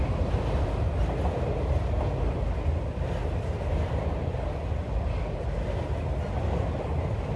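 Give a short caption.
Freight train of autorack cars rolling by: a steady low rumble with wheels clacking over the rail joints.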